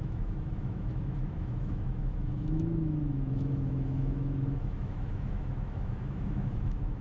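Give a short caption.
Inside the cabin of a 2019 Lexus LS 500 on the move: its 3.5-litre twin-turbo V6 and the tyres make a steady low rumble.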